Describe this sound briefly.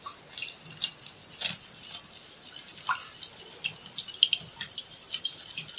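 A silicone whisk beating egg, melted butter, sugar and water together in a glass bowl: quiet, rapid liquid splashing and clicking.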